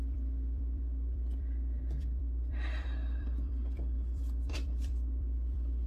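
Paper message cards being handled and flipped through by hand: a few soft card flicks and a brief rustle over a steady low hum.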